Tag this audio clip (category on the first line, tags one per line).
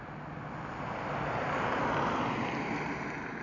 Soundscapes > Urban
CarInTampere
vehicle